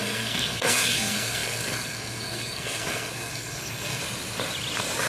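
Freshwater mussels sizzling in their shells on a wire grill over a charcoal stove, with a single sharp crack about half a second in.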